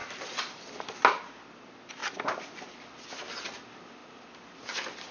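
Paper and card rustling as a CD's fold-out booklet is handled and leafed through: a run of short rustles with one sharper click about a second in.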